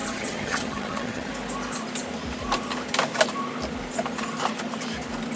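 Small birds chirping in short, high calls, scattered throughout, over a faint steady hum. A few sharp clicks about halfway through come from an inked woodblock being handled on a wooden table.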